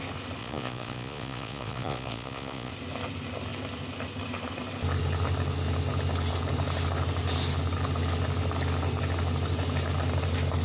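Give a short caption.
Tomato broth with fried fish simmering in a pot, bubbling steadily.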